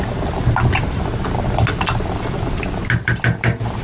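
Light clicks and taps of a wooden spoon and rice cakes against a stainless-steel saucepan of broth: a few scattered ones, then a quick run of about five near the end.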